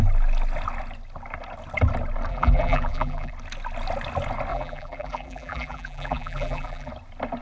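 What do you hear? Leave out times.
Water lapping and gurgling against a kayak's hull as it is paddled, with a few sudden, loud low thumps.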